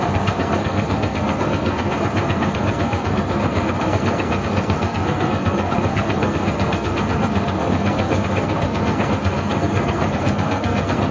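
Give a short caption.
Truck engine idling steadily, an even running sound that does not change.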